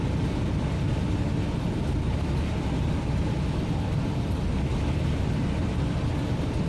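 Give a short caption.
1990 Toyota pickup's engine running steadily, heard from inside the cab.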